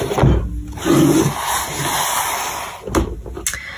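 Watercolour brush and palette being handled: a knock about half a second in, a couple of seconds of soft scrubbing or rustling, then two sharp clicks near the end.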